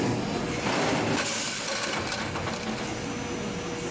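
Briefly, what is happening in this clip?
PET preform injection moulding machine running with a steady hum and a faint steady whine.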